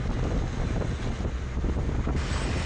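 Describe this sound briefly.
Humvee on the move: a steady low rumble from the diesel engine and drivetrain, with road noise and a few sharp knocks and rattles.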